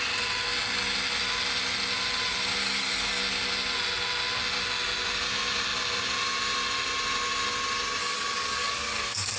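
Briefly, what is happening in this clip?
K'nex ball machine revolving.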